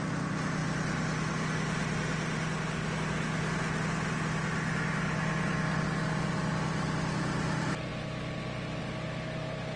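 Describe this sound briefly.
Honda gas engine driving a Comet pump on a soft wash rig, running steadily.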